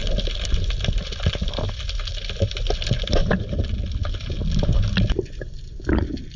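Underwater sound heard through a diving camera's housing: a steady muffled wash of moving water with a low rumble, peppered with scattered sharp clicks and knocks, the loudest about three seconds in and again about five and a half seconds in.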